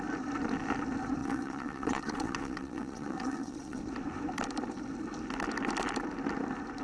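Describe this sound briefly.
Mountain bike rolling downhill over a rough, leaf-covered forest trail: a steady rumble and rattle from the bike on the uneven ground, broken by frequent sharp knocks over bumps.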